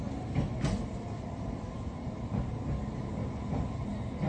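Cabin running noise of a JR Kyushu 817 series electric multiple unit in motion: a steady rumble of wheels on the rails, with a few short sharp clicks, the loudest about half a second in.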